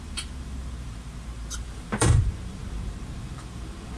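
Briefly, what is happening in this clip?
Two darts striking a Unicorn dartboard.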